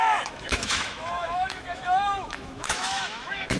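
Black-powder rifle-muskets firing blanks, single cracks at uneven intervals about a second apart, with two shots close together near the end.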